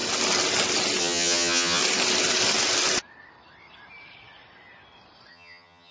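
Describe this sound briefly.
Chicken breasts frying in hot oil in a nonstick pan.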